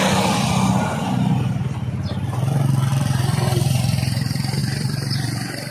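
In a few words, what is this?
vehicle engine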